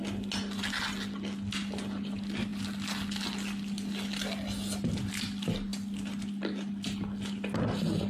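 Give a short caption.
Close-miked eating sounds: chewing and crunching mouthfuls of singju, a raw vegetable salad, and crispy fried chicken, with scattered sharp clicks and crackles as fingers pick through the salad. A steady low hum runs underneath.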